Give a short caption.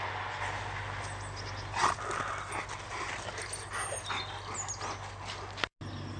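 Dogs playing, with barks and yips.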